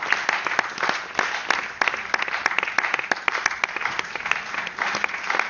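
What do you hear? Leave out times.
Theatre audience applauding steadily, a dense even clapping of many hands.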